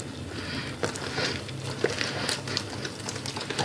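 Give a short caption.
A hand mixing flour into wet yeast dough in a bowl: soft, irregular squishing and rubbing as flour lumps are squeezed and pressed into the liquid.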